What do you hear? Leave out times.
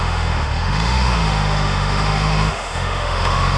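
Kubota M8540 tractor's four-cylinder diesel engine working hard as the tractor pushes earth with a front blade. Its pitch rises and falls again and again as the load and throttle change.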